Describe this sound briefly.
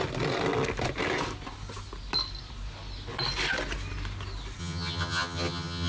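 A cardboard box of new drinking glasses being opened and handled: cardboard flaps rustling and scraping in uneven bursts, with a few sharp clicks.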